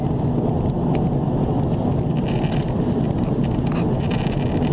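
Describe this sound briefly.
Steady in-flight cabin noise of an Airbus A330-300 with GE CF6 turbofans in descent: airflow and engine sound heard through the cabin wall, deep and even.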